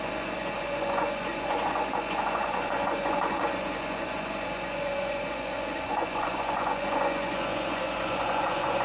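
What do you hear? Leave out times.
Drill press running with a small twist drill cutting into the steel top of a box: a steady motor whine under irregular scratchy cutting noise from the bit.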